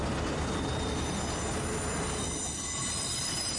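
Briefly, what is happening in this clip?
Intermodal freight train rolling past, its wheel flanges squealing on the rail in thin high tones that come and go over a steady rumble of wheels and cars.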